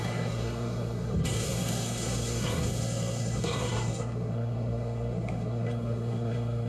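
Chiba Urban Monorail Type 0 cab at a station stop: a steady electrical hum, with a chime tone that ends about half a second in. From about one to four seconds in comes a hiss of air, with three brief louder sounds within it, before the car begins to move.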